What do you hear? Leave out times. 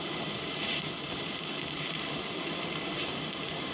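TIG welding arc from a Yeswelder 200P running at 80 A on 1/8-inch mild steel with a 2.4 mm tungsten: a steady hiss that swells and brightens now and then as 1.6 mm filler rod is fed into the puddle.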